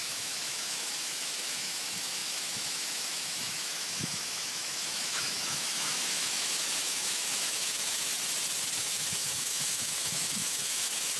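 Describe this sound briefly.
Garden hose spraying water over garden plants.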